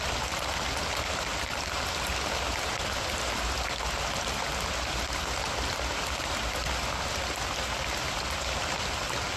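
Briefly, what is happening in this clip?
Steady rain falling, a soft hiss with single drops ticking sharply here and there.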